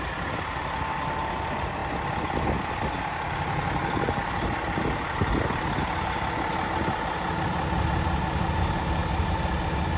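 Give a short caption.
Fire pumper's diesel engine idling steadily.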